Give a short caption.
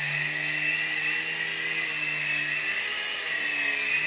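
Night Hunter mini coaxial RC helicopter in flight: the high whine of its small electric motors and the buzz of its two rotors, the pitch wavering gently up and down.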